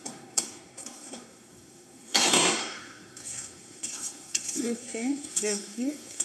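A steel spatula stirs and scrapes cooked potato, carrot, onion and peanuts around a kadhai in a run of short clicks and scrapes, with the food sizzling. About two and a half seconds in there is a loud metallic scrape as the steel plate lid comes off the pan.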